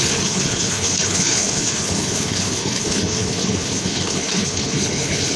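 Small Lego electric motors of a remote-control toy car running steadily with a hissy whir as it drives, with a few light clicks.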